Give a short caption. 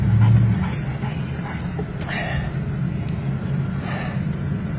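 A dog whimpering a couple of times inside a moving car, over the steady low rumble of the engine and road.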